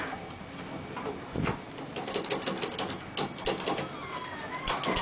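Clicking of 1983 Otis Lexan elevator car call buttons being pressed, a quick run of clicks about halfway through and another cluster near the end. A faint sliding tone runs under the clicks.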